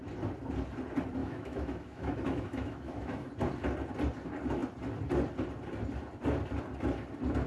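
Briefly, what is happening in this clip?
Front-loading washing machine tumbling a wet load: a steady motor hum with frequent knocks and sloshes as the clothes and water turn in the drum.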